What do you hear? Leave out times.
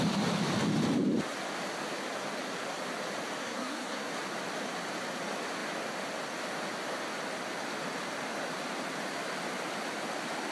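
Mountain river rushing steadily over its gravel bed, an even hiss of water.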